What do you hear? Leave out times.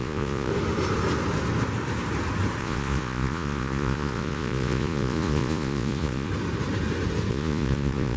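Freight train cars rolling past: a steady rumble and clatter of steel wheels on the rails, unbroken throughout.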